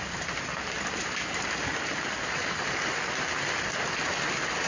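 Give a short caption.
Heavy thunderstorm rain pouring down in a steady hiss that swells slightly, with a few sharp ticks of drops or hailstones striking a hard surface.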